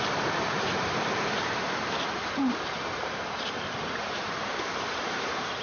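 Steady beach ambience: shallow seawater washing over sand, with wind on the microphone. One brief short sound rises about two and a half seconds in.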